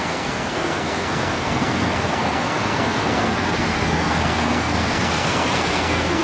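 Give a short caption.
Creek water rushing steadily below the bridge, a continuous even noise.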